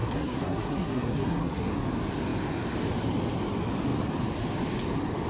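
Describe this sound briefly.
Steady, unbroken roar of river water pouring through a dam spillway and churning below it.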